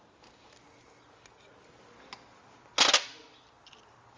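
Hand crimping pliers at work on red insulated butt connectors on fog-light wiring: a few light clicks, then one sharp, loud clack about three seconds in.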